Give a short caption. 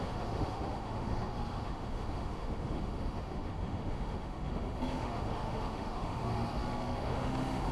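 Motorcycle engine running while riding, with heavy wind rumble on the microphone.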